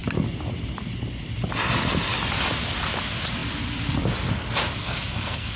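A small ground firework burning with a hiss of sparks, starting about one and a half seconds in after a couple of sharp clicks.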